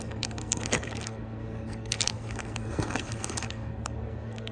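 Clear plastic zip-lock bags crinkling and rustling as they are handled, in irregular clusters of crackles, over a low steady hum.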